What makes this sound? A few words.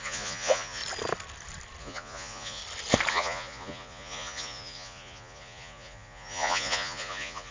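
fish tank handling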